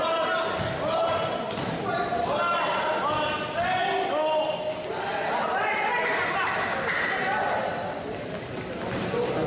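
A basketball bouncing on a gym court during a game, with several voices calling out over one another.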